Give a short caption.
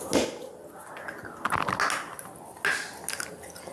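Square pieces of slate being bitten and chewed.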